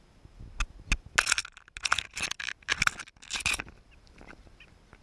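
Canada jay pecking and tearing at a piece of bread held in a hand right at the microphone: two sharp taps about half a second in, then a run of loud crackling, rustling bursts for about three seconds, trailing off into a few light ticks.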